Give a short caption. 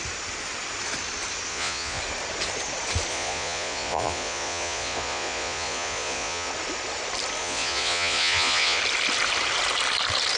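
Steady outdoor ambience with a high, pulsing call repeating throughout and a few sharp snaps.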